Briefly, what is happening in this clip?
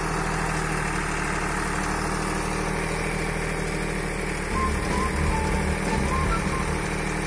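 Swaraj 960 FE tractor's diesel engine running steadily while driving a Bull backhoe attachment.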